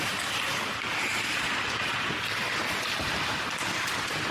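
Ice hockey skates scraping and hissing on the ice, with several sharp clicks of sticks striking the puck and the ice.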